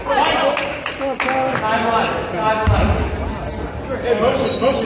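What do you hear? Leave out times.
Live basketball in a gym: the ball bouncing, sneakers squeaking on the hardwood, and players and spectators calling out over the hall's echo.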